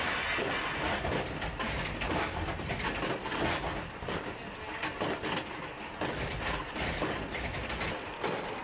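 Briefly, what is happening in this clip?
Plywood factory machinery running, with irregular wooden knocks, cracks and clatter over a continuous mechanical din.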